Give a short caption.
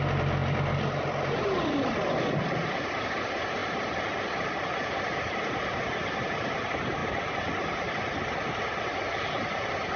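Carrier Transicold reefer unit running its automatic pretrip.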